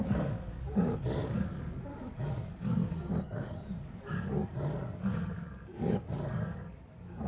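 Tigresses roaring in a string of short, uneven bursts during a fight. A faint high whistle-like tone sounds briefly near the middle.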